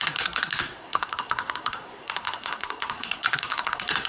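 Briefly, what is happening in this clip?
Typing on an ASUS ROG Strix Scope II 96 mechanical keyboard with factory-lubed ROG NX Snow linear switches and double-shot PBT keycaps: fast runs of keystrokes broken by short pauses.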